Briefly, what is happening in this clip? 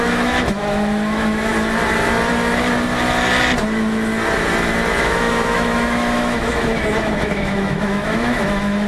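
Peugeot 206 Group A rally car's four-cylinder engine running hard, heard from inside the cabin.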